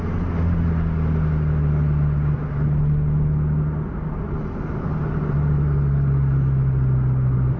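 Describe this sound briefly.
Car engine droning under load with tyre and road noise, heard inside the cabin; the engine pitch steps up and down a few times as the speed changes.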